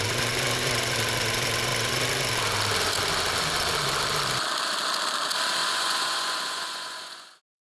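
Film projector running with a steady mechanical whir and clatter. Its low hum drops out a little past halfway, and the rest fades out near the end.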